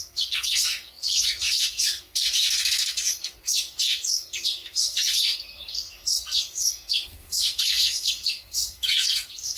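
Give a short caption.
Small wild birds chirping: many short, high calls in quick succession, often overlapping.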